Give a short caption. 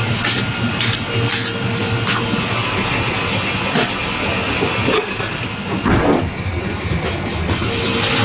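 Dough scrapers knocking and scraping on a stainless steel worktable, a string of irregular sharp clicks and taps over a steady background hum and hiss.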